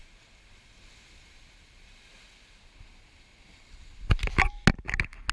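Surf washing against rocks with wind on the microphone, a steady hiss. About four seconds in, a rapid run of loud irregular knocks and rubbing right at the microphone as the camera is handled.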